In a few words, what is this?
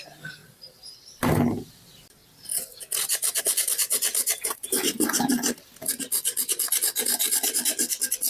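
metal scraping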